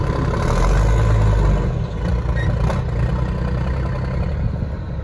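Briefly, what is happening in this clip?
Diesel engine of an MAN TGS 8x8 trial truck working hard off-road, running loud and heavy.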